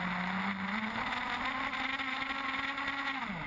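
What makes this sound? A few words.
boat engine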